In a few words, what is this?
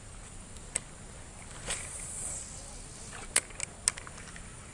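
fishing reel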